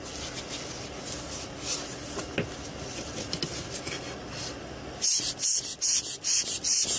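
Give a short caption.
A brush scrubbing alcohol and flux residue off the ball side of a freshly reballed BGA graphics chip.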